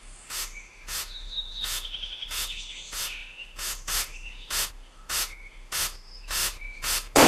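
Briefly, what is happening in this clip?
Pressure washer spraying water onto a car's paint in long bursts.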